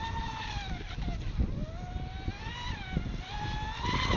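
RC speedboat's Surpass Hobby 3670 2260kv brushless motor whining as the hull runs at speed on a 40 mm propeller. The pitch rises and falls with throttle and turns, and dips sharply near the end. A low rumble of wind on the microphone runs underneath.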